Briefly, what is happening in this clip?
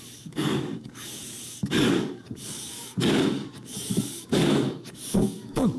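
A man blowing up a latex balloon by mouth.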